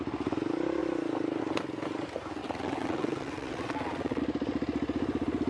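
Motorcycle engine running at idle with a steady pulsing beat, blipped up briefly about a second in and again around three seconds.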